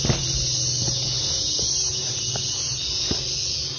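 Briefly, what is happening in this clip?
A high-pitched insect chorus that swells and fades slowly.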